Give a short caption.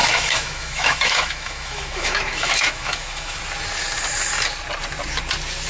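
Irregular clicks and light knocks of hard plastic being handled: the opened plastic chassis and parts of a 1980s MB Bigtrak toy moved about during disassembly, over a steady low hum.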